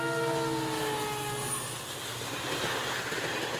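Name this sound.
train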